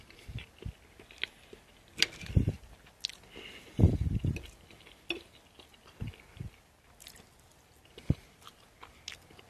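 A person eating a meal close to the microphone: chewing, with small clicks of cutlery on a plate, in short irregular bursts, the loudest about three and a half seconds in.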